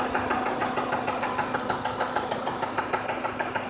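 Car engine idling with a fast, even, metallic knock: the sign of a bottom end ruined by running without oil, which the mechanic takes for damaged rods and block.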